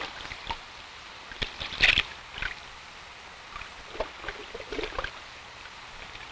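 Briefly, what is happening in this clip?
Water splashing and sloshing in short, irregular bouts as wading egrets step and flap through shallow water.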